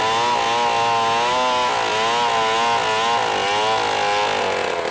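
Two-stroke chainsaw running at high speed as it cuts into a large log, its engine note wavering as the chain bites into the wood, then dropping about four and a half seconds in.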